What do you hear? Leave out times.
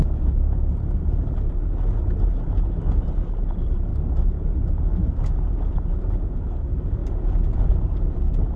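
Inside the cab of a UAZ Bukhanka van on the move.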